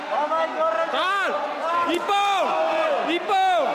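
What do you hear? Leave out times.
Spectators shouting drawn-out calls of encouragement, several voices overlapping.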